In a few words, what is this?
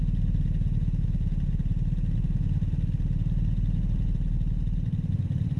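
engine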